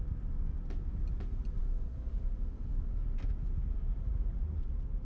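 A car driving: a steady low rumble of engine and road noise, with a few faint sharp ticks.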